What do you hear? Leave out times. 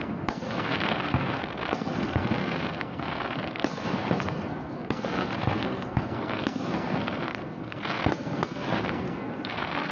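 Aerial fireworks display: many shells bursting in quick succession, sharp bangs over a continuous crackle and hiss of falling stars.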